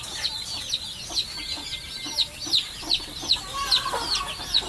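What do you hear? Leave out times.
Chickens clucking in a yard, over a dense, quick high-pitched chirping that runs on throughout.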